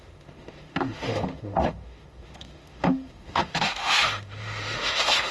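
Irregular knocks and scraping: several sharp knocks, then a longer stretch of scraping near the end.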